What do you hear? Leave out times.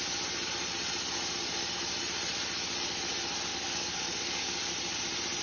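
Portable band sawmill's engine running steadily as the saw head travels along the log, cutting a board.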